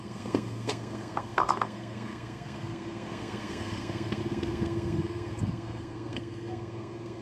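A few sharp clicks and knocks as a motherboard is handled on a workbench, over a steady low drone that swells about halfway through and then fades.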